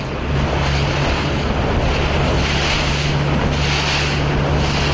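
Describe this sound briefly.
Wind buffeting the microphone over choppy water, with waves splashing against a moving boat. A steady low drone of a motorboat engine runs underneath.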